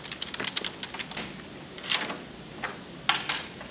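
Typing on a computer keyboard: a quick run of key clicks, then two louder brief noises about two and three seconds in.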